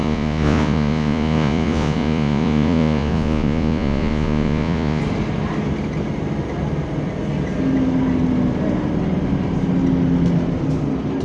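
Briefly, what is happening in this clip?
Scania bus's engine cooling fan droning with a steady hum over the diesel running, heard from inside the passenger saloon.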